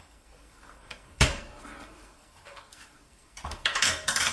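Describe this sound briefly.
Scattered sharp metallic clicks and knocks of a screwdriver and hands working a folding attic stair's metal hinge, trying to force the bolt holes into line.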